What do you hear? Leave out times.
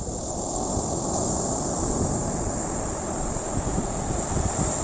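Heavy surf breaking on a sandy beach, a steady rush that swells and eases as each set of waves comes in, with wind on the microphone.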